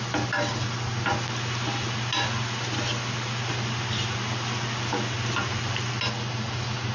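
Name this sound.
frying onions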